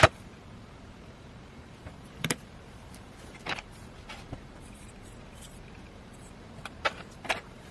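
Small metal binocular parts being handled and set down in a metal baking tray: a scattering of about seven sharp clicks and knocks, the loudest under half a second in.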